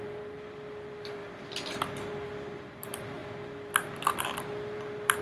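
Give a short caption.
Computer mouse clicking, a dozen or so short irregular clicks, over a faint steady electrical hum.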